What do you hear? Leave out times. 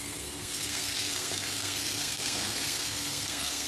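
Potato and carrot pieces sizzling in hot mustard oil in a kadai.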